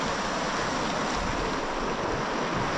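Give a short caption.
Steady rushing of a fast-flowing river, with a few brief louder sounds over it.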